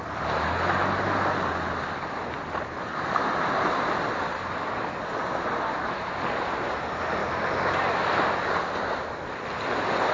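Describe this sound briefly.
Small waves breaking and washing up a sandy beach.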